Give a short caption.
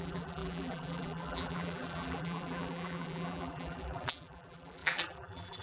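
Steady low background hum.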